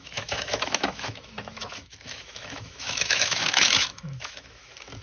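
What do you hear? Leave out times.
Sheets of paper rustling and sliding as they are handled and laid into a stack, in irregular bursts.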